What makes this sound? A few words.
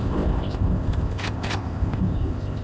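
camera shutter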